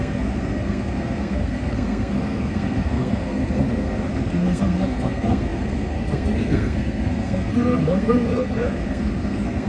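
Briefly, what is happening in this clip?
Steady low hum inside a parked car with its engine running, with faint, low voices underneath.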